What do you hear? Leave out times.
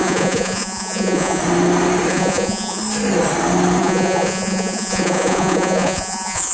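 Electrolux stick blender running at its normal, non-turbo speed, chopping leaves in a cup of milk.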